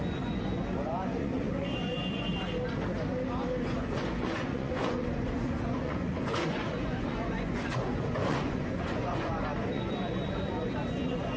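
Backhoe loader engine running steadily, with several sharp knocks as its bucket breaks up concrete slabs, over the voices of a crowd.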